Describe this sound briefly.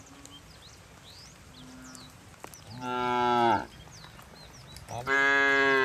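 Cattle mooing over and over.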